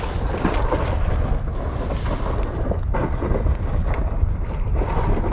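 Wind buffeting the microphone with a steady low rumble, with a few faint scrapes and clicks scattered through it.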